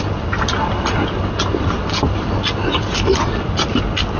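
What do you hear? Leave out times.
Two people eating crispy breaded fried chicken with their hands: irregular crunches, chewing and mouth clicks, with a few louder crunches scattered through.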